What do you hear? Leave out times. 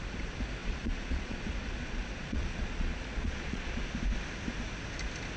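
Wind rumbling on a helmet-mounted camera's microphone over a steady hiss, with scattered soft knocks and taps as rope and climbing gear are handled at a rope anchor.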